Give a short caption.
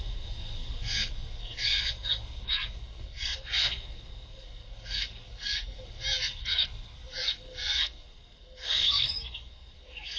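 Grackles calling.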